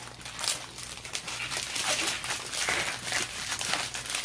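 Clear plastic packaging crinkling and rustling as small bags of diamond painting drills are handled.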